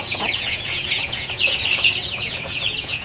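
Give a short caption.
Backyard chickens calling as they forage: a dense, unbroken run of short high chirps and peeps.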